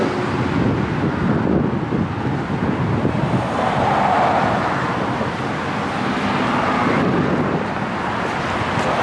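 Outdoor background rumble with wind on the microphone, swelling and easing a few times.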